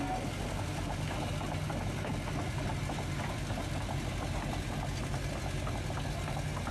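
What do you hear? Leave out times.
Diesel engines of a Kobelco SK200 excavator and a HAMM 3410 road roller running: a steady low drone with rapid diesel clatter.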